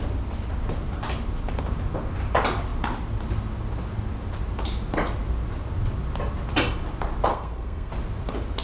Maribor, adit, drops
old unused adit at river Drava in Maribor, dripping drops